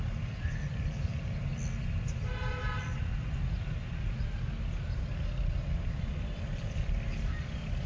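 Outdoor ambience: a steady low rumble, with one short, flat horn-like toot about two and a half seconds in.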